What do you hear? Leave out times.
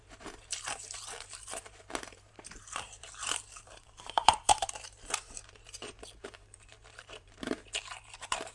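Hard ice being bitten and chewed: an irregular run of sharp crunches.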